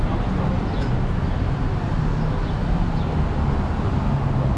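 City street traffic: vehicles running past with a steady low engine hum over a continuous wash of road noise.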